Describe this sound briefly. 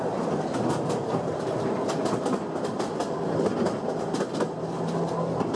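Narrow-gauge train heard from an open car while running along the track: a steady rumble of wheels on rail with scattered clicks and clatter and a faint low hum that comes and goes.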